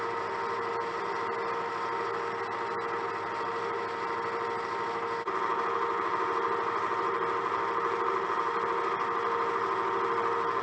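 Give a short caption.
Metal lathe running steadily with its chuck spinning, a steady mechanical whine over a rushing noise.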